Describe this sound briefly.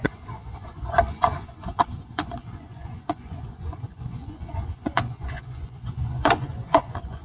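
Irregular small clicks and knocks of a wiring harness connector and its plastic cover being handled and fitted in place on the engine.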